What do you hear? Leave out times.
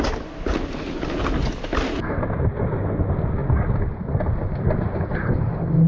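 Mountain bike riding down a rooty dirt trail, heard from a camera on the bike: steady wind rumble on the microphone, tyre noise and the rattle and knocks of the bike over roots and bumps.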